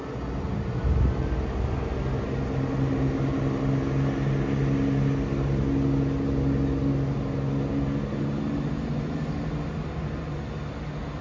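Class 170 Turbostar diesel multiple unit pulling away from a platform, its diesel engines running under power with a steady low hum and a higher note that rises over several seconds, easing off as the train draws away. A low thump about a second in.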